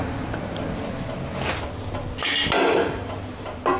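Kitchen utensils knocking against cookware: a quick cluster of sharp clinks and knocks about two and a half seconds in, then one more knock near the end, as a wooden spatula is brought to the cast-iron Dutch oven.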